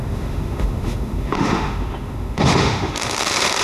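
Consumer fireworks going off: two sharp bangs about a second apart, the second followed by about a second of hissing crackle.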